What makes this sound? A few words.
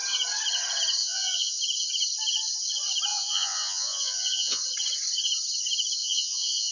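rooster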